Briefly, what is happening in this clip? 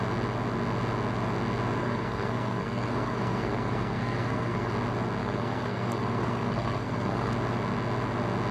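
Outdoor central air conditioner condensing unit running steadily: the compressor's hum under the rush of the condenser fan.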